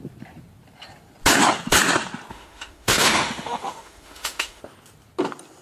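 Shotgun shots at a clay flush: two reports about half a second apart, a third about a second later, each with a ringing tail, followed by several fainter sharp knocks.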